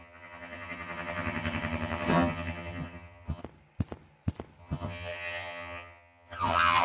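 A rapid whirring pulse builds for about three seconds and ends in a thud, followed by a few sharp clicks. Then police sirens wail loudly, starting near the end.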